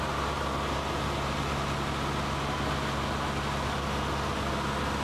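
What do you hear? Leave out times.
Cessna 152's four-cylinder Lycoming engine and propeller droning steadily, heard from inside the cabin with rushing air, on approach to land.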